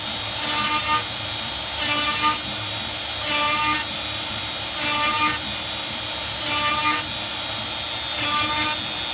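Shapeoko 3 CNC router cutting wood: the router spindle runs with a steady high whine, and a louder pitched tone from the machine swells and fades about every second and a half as it repeats its cutting moves.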